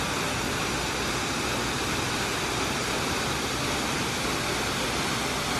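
Waterfall: a loud, steady rush of water pouring down a rock face.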